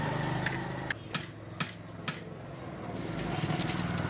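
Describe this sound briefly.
Pakoras sizzling in a large wok of hot oil.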